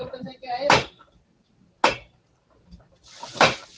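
Three sharp kitchen knocks, about a second apart, from a utensil and cookware at the stove, with a brief hiss around the last one and faint talk at the start.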